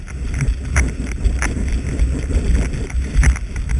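Wind buffeting a knee-mounted action camera's microphone during a ski descent, over the hiss and scrape of skis running on snow, with a few sharp knocks scattered through.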